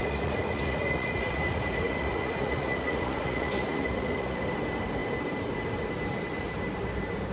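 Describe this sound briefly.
Washington Metrorail train of Breda 3000, Alstom 6000 and CAF 5000-series cars pulling into the station with a steady rumble of wheels on rail.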